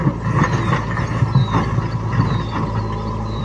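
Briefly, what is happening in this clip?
Diesel engine of a JCB 3DX backhoe loader running steadily as the backhoe digs soil, with rough scraping stretches and a few sharp knocks.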